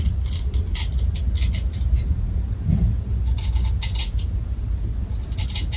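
Straight razor scraping stubble off the upper lip, cutting against the grain with an upward pass. The whiskers crackle faintly in several quick runs of short strokes.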